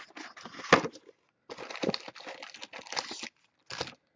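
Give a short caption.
Packaging on a box of baseball cards being torn open and crinkled: irregular bursts of ripping and crackling.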